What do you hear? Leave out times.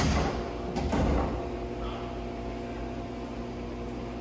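A heavy door swings shut slowly under a commercial door closer whose closing speed has just been turned down, too slow by the installer's judgement.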